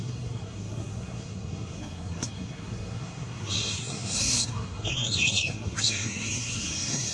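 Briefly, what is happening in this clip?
Infant long-tailed macaque screaming: shrill, wavering cries in two long bouts.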